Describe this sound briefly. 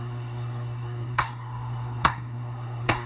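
Hammer blows on a wooden block held against the crankshaft pulley hub, driving the pulley onto the crankshaft of an Allis-Chalmers C engine.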